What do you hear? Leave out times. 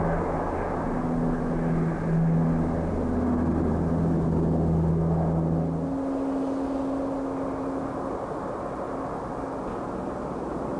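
Jet engines of a Skymark Airlines Boeing 737-800 running at high power as it rolls along the runway, a loud rushing noise with a steady low drone underneath.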